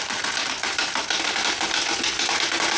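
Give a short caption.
Quarters being fed into a hand-cranked coin counter, the coins clattering through it as a rapid, dense run of metallic clicks and rattles while the crank is turned.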